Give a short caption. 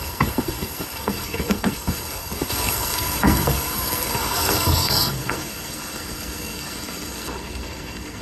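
Cooking at the stove: a utensil clicking against a pan.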